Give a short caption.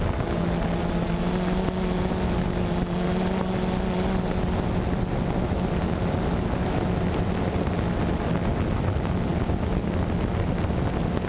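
Steady wind noise rushing over the microphone.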